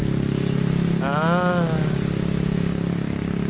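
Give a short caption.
An engine running steadily, an even low hum like a motor vehicle idling.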